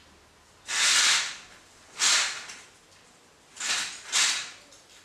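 Room doors being closed: four short swishes about a second apart, the last two close together.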